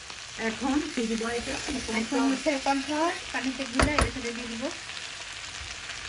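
Chicken manchurian with bell peppers sizzling in a frying pan as it is stirred with a wooden spatula, with a sharp knock of the spatula against the pan about three and a half seconds in. A person's voice is partly heard over the frying in the first half.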